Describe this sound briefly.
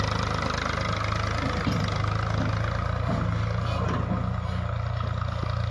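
Massey Ferguson 240 tractor's three-cylinder diesel engine running steadily while the tractor pulls a rear-mounted tillage implement through dry soil.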